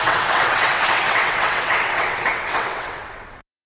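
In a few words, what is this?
applause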